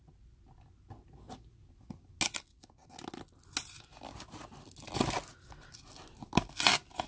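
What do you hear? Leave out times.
Cardboard and plastic packaging of a Funko Mystery Minis blind box being handled and torn by hand: scattered crackling and tearing.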